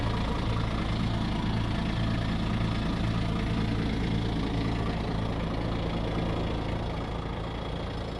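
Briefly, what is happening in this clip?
Renault G300 fire truck's diesel engine idling steadily.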